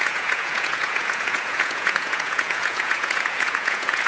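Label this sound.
applause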